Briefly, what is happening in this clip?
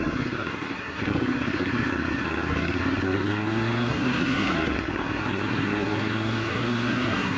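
Triumph Scrambler 1200 XC's parallel-twin engine under way, pulling in repeated climbs in pitch that drop back sharply at each gear change, with steadier cruising stretches between.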